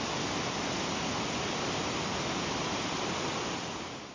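Rain-swollen river in flood, a fast torrent of brown whitewater, making a steady, loud rushing noise that fades out near the end.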